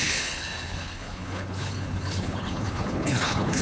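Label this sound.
dog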